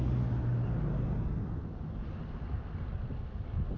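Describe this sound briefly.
Wind noise on the microphone of a moving road bike.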